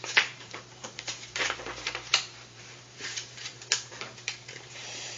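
A sheet of paper being folded and creased by hand on a tabletop: faint, irregular rustles and soft taps.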